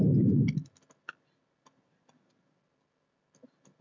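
A brief low rumble in the first second, then a scattering of faint clicks and taps from a stylus on a tablet screen as brackets are written, one sharper click a little over a second in.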